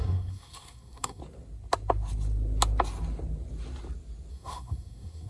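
Button presses on the keypad of a handheld OBD-II code reader: a handful of short, separate clicks, over a low steady rumble.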